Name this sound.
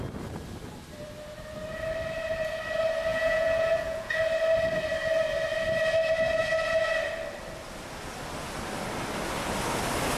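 steam locomotive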